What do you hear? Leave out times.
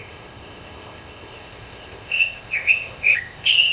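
Red-billed leiothrix (Pekin robin) singing.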